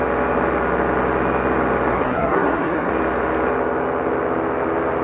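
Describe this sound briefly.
Solo 210 single-cylinder two-stroke paramotor engine and propeller running steadily in flight, an even drone that holds at one throttle setting.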